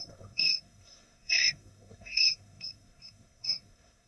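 Short high-pitched chirps from a small animal, about seven at uneven gaps, over a faint steady low hum.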